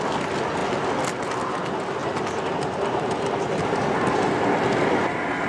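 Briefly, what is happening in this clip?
A 1:32-scale (Gauge 1) model freight train's metal wagon wheels rolling along the track, clicking over rail joints as the long string of open wagons passes.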